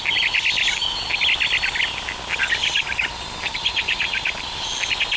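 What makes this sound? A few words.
bird chicks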